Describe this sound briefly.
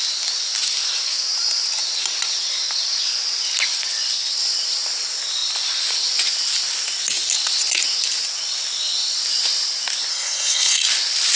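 Insects chirring in a steady high drone.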